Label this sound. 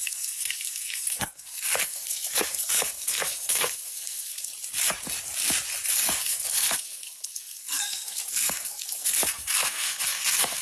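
knife chopping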